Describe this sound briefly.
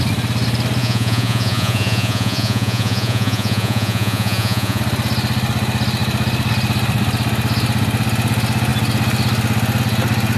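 ATV engine running at a steady low speed while it tows a wheeled wooden deer stand across a field.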